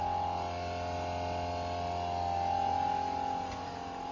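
A steady hum made of a few held tones, with a low drone beneath, shifting slightly about halfway through.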